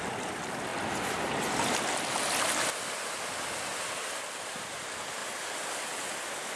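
River Thames water washing steadily against the foreshore, with a louder surge that cuts off suddenly about two and a half seconds in.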